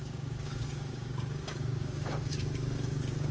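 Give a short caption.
A motor vehicle's engine running steadily and growing louder as it approaches. A few light clicks of chopsticks against the dishes come over it.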